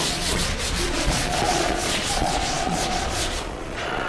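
A sponge duster wiped back and forth across a chalkboard, erasing chalk in quick repeated strokes that trail off shortly before the end.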